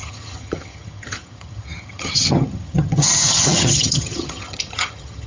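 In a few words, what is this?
water tap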